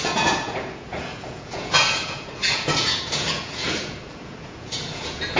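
Irregular kitchen handling sounds: a string of short knocks, rustles and light clatter, about a dozen over several seconds, as stuffed pork belly is rolled up on a plastic cutting board on a stainless-steel counter.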